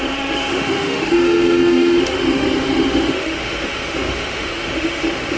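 Lotmaxx Shark V2 3D printer printing: its stepper motors whir in shifting tones as the print head moves, holding one steady note for under a second about a second in. Its fans give a steady whine underneath.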